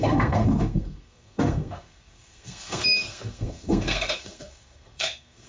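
A t-shirt being handled and heat-pressed to take out wrinkles: cloth rustling and a series of knocks and clunks from the press, with a short high beep about two and a half seconds in and a sharp click near the end.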